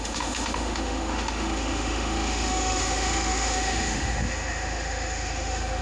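Electric refrigeration vacuum pump, fed by a portable generator, running steadily as it pulls a vacuum on a truck's AC system for a leak test after an O-ring replacement. A few sharp clicks in the first second and a half.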